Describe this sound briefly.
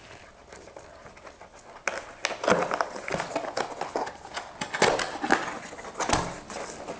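Cardboard box being opened by hand.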